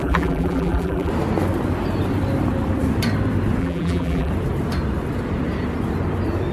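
Footsteps of a small group walking on gravel, with a couple of sharp clicks.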